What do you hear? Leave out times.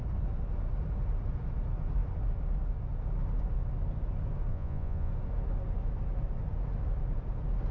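Steady engine and road drone heard inside the cab of a Kenworth T680 semi truck cruising at highway speed.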